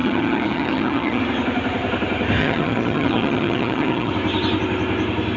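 Domestic cat purring steadily, a continuous fast-pulsing low buzz.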